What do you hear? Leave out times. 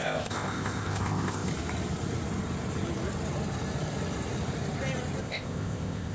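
Several vintage motorcycle engines running steadily as the machines roll slowly in formation, with people talking faintly nearby.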